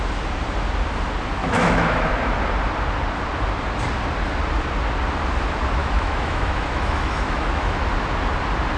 Düsseltal, Düsseldorf, Deutschland - Düsseldorf, ice stadium, empty hall
Inside the old Ice Stadium of Duesseldorf. The hall is empty and you hear the sound of the the street traffic from the nearby street and water streams as some workers clean the walk ways with a hose pipe.
This recording is part of the exhibition project - sonic states
soundmap nrw -topographic field recordings, social ambiences and art places
Düsseldorf, Germany, 11 December 2012